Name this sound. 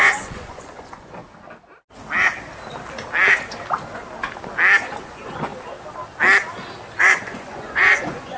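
duck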